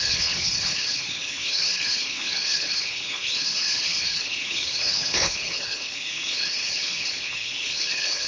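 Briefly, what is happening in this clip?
Small electric motors of a toy coaxial RC helicopter running at flight speed.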